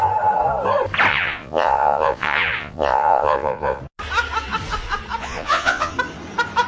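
A dog barking and yelping over and over. After a sudden cut about four seconds in, a woman laughs hard in quick, short bursts.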